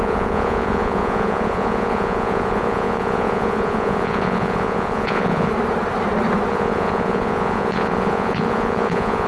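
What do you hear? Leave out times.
Honeybees from an opened hive buzzing in a steady, even hum.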